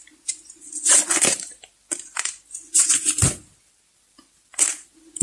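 A deck of tarot cards being shuffled and handled by hand: short papery bursts of cards riffling and sliding against each other, with one sharper knock near the middle as cards or the deck hit the table.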